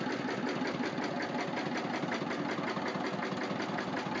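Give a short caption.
Lister JP1 single-cylinder diesel stationary engine running steadily, a fast, even beat of firing strokes.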